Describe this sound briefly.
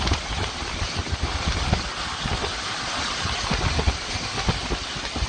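Hurricane-force eyewall winds howling in gusts, with heavy wind buffeting on the microphone.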